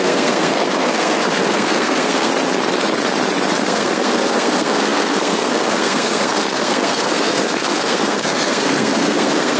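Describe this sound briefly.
Heavy rain pouring down steadily: a dense patter of drops striking and splashing into standing water on a flooded paved lane.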